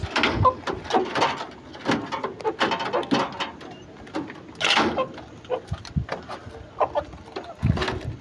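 Young chickens feeding at a wooden trough: rapid, irregular taps of beaks pecking the feed and wood, with chicken calls mixed in. One louder, harsher sound comes about four and a half seconds in.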